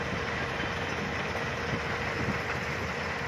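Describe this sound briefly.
Tracked mobile crusher running and crushing demolition rubble fed by an excavator. It makes a continuous din with a steady hum running through it, broken by a few sharp knocks.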